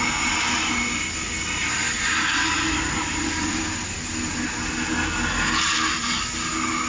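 4-axis rotary CNC router spindle running with a steady high whine as its bit carves a foam block. The cutting noise rises and falls as the tool moves, swelling about two and a half and five and a half seconds in.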